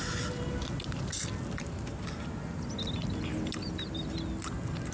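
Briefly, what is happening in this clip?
A person chewing and eating, with scattered short crunching clicks and mouth smacks over a steady low background rumble.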